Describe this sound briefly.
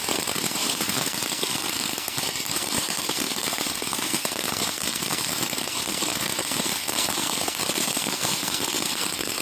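Pyro Planet 'Prismatic' 200-gram fountain firework burning with a steady hissing, crackling spray of sparks.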